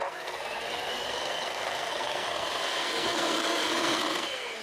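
Electric hand mixer running, its beaters whipping egg white in a glass bowl to stiff peaks. The steady whir switches on abruptly at the start and grows gradually louder, then eases off slightly near the end.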